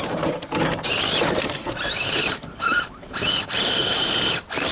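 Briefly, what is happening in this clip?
Axial SCX10 radio-control rock crawler's electric motor and drivetrain whining in starts and stops as it climbs over boulders, with its tyres and chassis clicking and knocking on the rock.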